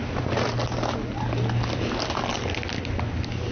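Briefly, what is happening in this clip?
Crunching and crinkling footsteps on a path strewn with dry leaves and twigs, a run of irregular sharp clicks and crackles. A steady low hum sits underneath.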